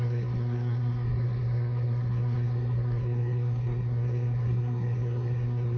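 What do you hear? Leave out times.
EMD SD40-2 locomotive's turbocharged 16-cylinder 645E3 diesel prime mover running steadily at full throttle (notch 8) during a load test, a loud, even drone with steady whining tones over a deep hum.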